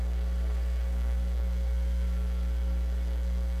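Steady electrical mains hum with a string of overtones, unchanging in level; nothing else is heard.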